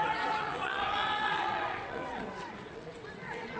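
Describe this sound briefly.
Players and coaches shouting calls across a rugby pitch during a ruck.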